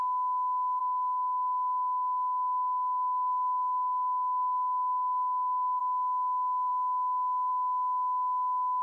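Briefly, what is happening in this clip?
A steady, unbroken 1 kHz sine-wave test tone, recorded through a Behringer X32 mic preamp as a −20 dB RMS level reference.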